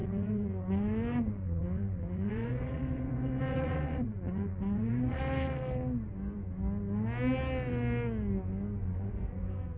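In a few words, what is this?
snowmobile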